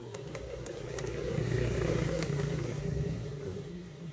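An engine passing by outside, swelling to a peak about two seconds in and then fading away. A few light plastic clicks come from the chainsaw's air filter cover being handled.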